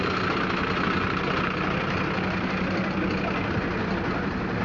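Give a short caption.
Diesel engines of fire trucks running steadily, with a low steady hum.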